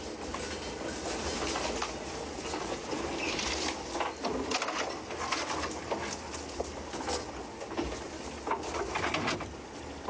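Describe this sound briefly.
Open safari vehicle driving slowly off-road through bush: a low, steady engine hum under frequent cracks and scrapes of branches and grass against the vehicle.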